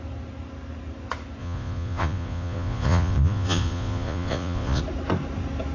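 Scattered light clicks and knocks of items being handled and set down on a workbench, about eight spread over a few seconds, over a steady low hum.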